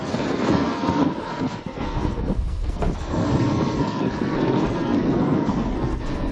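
Snowboard sliding and carving down a snow slope, its base and edges scraping over the snow, with wind noise on the camera's microphone that grows stronger partway through.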